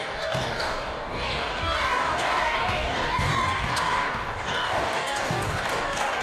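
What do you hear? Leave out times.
Live sound of a basketball game in play: crowd voices chattering throughout, sneakers squeaking on the hardwood court, and the ball bouncing.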